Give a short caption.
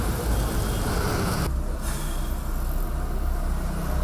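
Road traffic noise: a steady low rumble of motor vehicles on a city street.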